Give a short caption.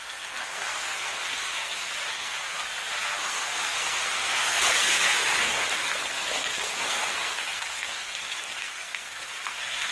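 Small waves washing onto a pebbly shoreline.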